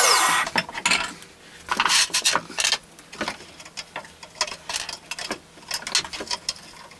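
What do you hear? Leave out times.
Angle grinder with a cut-off disc cutting through a metal rod clamped in a bench vise.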